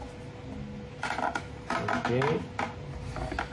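3D-printed plastic parts of a headset stand clicking and knocking against each other as they are handled and pressed together, with a quick run of sharp clicks about a second in and a few fainter ones near the end. A short voice sound comes in about one and a half seconds in.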